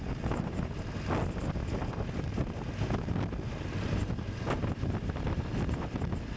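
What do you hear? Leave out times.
Loud wind buffeting on the microphone of a BMW F 850 GS motorcycle under way, with its engine and road noise running steadily underneath.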